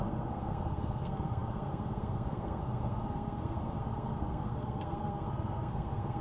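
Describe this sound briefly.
Air conditioner's indoor air handler running steadily: the blower and air rushing through the evaporator coil cabinet, with a constant whine over a low rumble.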